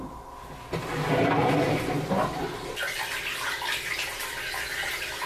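Top-loading washing machine running through its tub-cleaning cycle, water swishing around the drum. The water grows louder about a second in, then settles into a steady rush from about three seconds on.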